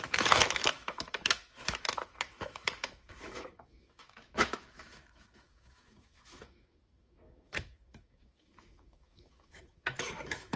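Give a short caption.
A steady watery hiss that grows a little louder.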